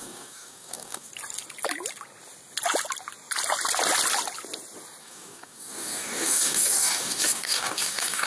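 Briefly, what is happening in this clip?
A hooked fish thrashing and splashing at the water's surface as it is played in, in a series of irregular splashes with quiet gaps between them.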